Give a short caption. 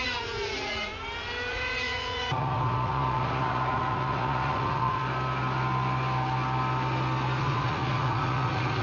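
Woodworking power tools on wooden planks. First an electric hand planer whines, its pitch dipping and recovering as it cuts.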